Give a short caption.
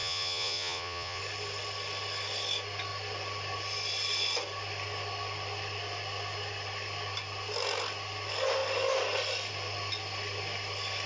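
Wood lathe running with a steady motor hum while a hand-held turning chisel cuts into a spinning wooden spindle.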